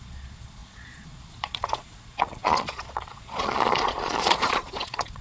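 A wet gill net full of small fish crunching and scraping over river pebbles as it is hauled ashore and piled on the stones, mixed with footsteps on the pebbles. It is quiet for about the first second and a half, then comes a run of sharp crunches and a dense scraping stretch past the middle.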